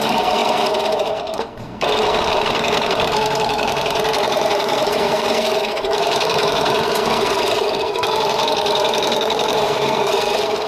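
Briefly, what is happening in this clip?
Electric food slicer's motor running with a steady whine in three stretches, cutting out and restarting. Between the runs there are short knocks and clatter of metal parts being handled.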